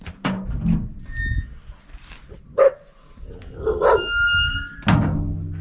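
Rusty sheet-metal door being unlatched and pulled open, with shuffling steps: a sharp knock about two and a half seconds in, then a high hinge squeal lasting about a second, followed by a sudden low drawn-out sound.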